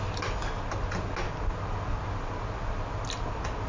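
A few light clicks from a computer mouse, scattered through the pause, with the sharpest about one and a half seconds in and a fainter group near the end, over a low steady room hum.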